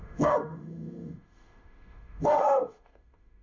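Mini goldendoodle barking three times, short sharp barks with pauses of one to two seconds between them.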